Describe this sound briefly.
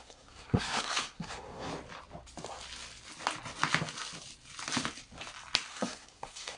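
Plastic stretch film and bubble wrap crinkling and tearing as it is cut and peeled off a cardboard box, with irregular crackles and rustles throughout.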